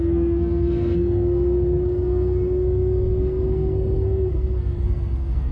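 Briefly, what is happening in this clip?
Sports car engines on a racetrack.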